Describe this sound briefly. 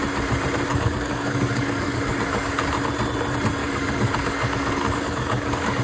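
Powered drain-cleaning machine running steadily with a constant-pitched hum while clearing a blocked kitchen sink drain line.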